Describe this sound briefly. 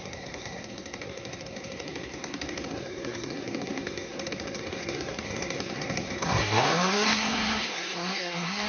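A freshly rebuilt and modified McCulloch 610 two-stroke chainsaw running with no bar and chain fitted.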